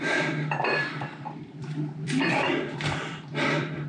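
A man breathing hard through repeated overhead dumbbell presses, with short forceful breaths every second or so over a steady low hum.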